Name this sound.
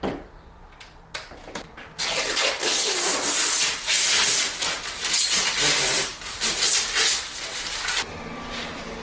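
cordless drill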